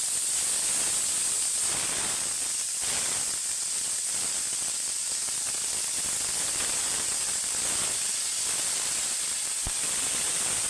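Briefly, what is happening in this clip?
Sliced young jackfruit sizzling in hot oil in a metal wok with sautéed onions, a steady frying hiss that jumps up loudly as the jackfruit goes into the pan. Short scrapes and knocks of stirring against the wok come now and then.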